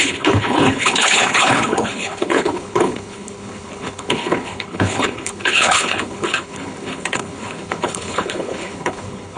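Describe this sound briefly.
Irregular metallic clicks, knocks and rattles as the mechanism of a Victor 16 mm sound film projector and its cables are handled and fitted into the projector's case.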